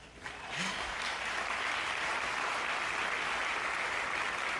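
Audience applauding, the clapping swelling in about half a second in and then holding steady.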